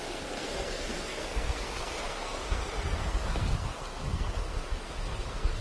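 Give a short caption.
Creek water rushing and churning over rocks below a concrete culvert: a steady rush.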